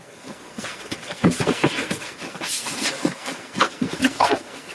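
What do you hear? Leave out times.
Cordless drill-driver driving screws through a wooden batten into OSB.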